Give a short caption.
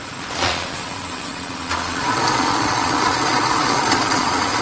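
Bench drill press running steadily while a twist drill cuts into a metal block held in a machine vise.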